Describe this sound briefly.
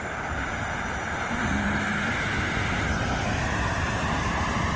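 A homemade gas-fired turbocharger jet engine running with a loud, steady roar and a high whine.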